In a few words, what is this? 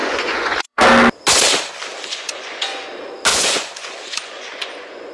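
rifle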